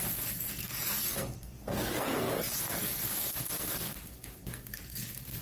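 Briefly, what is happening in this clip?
Cardboard box and packaging rustling and crinkling as small artificial potted plants are unpacked, with scattered light handling knocks.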